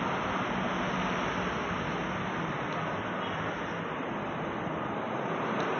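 Steady, even rushing background noise with no break, with a few faint light clicks from spoons on the bowls.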